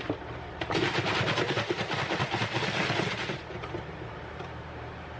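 Coconut milk glugging out of a carton into a glass blender jar onto frozen banana chunks for about three seconds, stopping about three and a half seconds in. A low steady hum runs underneath.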